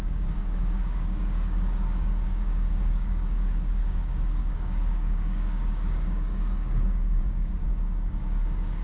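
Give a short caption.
A car driving slowly: the steady low rumble of its engine and tyres on the road.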